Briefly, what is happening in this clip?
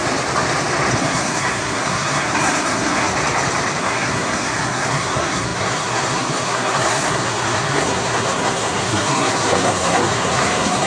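Concrete mixer running steadily, a continuous even mechanical noise with no pauses.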